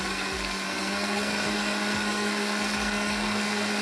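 Electric kitchen blender running steadily, blending a liquid popover batter, with a constant whirring hum.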